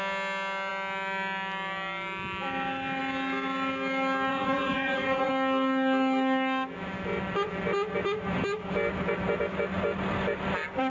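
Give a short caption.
Truck air horns blaring as a truck convoy passes, several horns held at once so their tones sound together as a chord. The pitches slide as a truck goes by.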